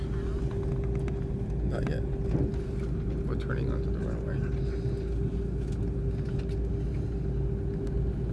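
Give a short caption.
Cabin noise inside an Airbus A330-300 taxiing: the engines at low power give a steady low rumble with one steady mid-pitched hum over it.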